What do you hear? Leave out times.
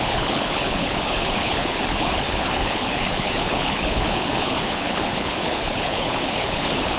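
Running water rushing steadily, as of a stream.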